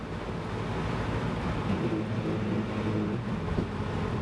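Inside the cabin of a UAZ Hunter at highway speed, coasting: a steady rumble from the drivetrain. The owner takes this rumble as the sign of a failing rear driveshaft, with much play in its splines.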